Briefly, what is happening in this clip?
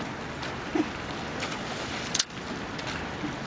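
Steady lapping and trickling of river water.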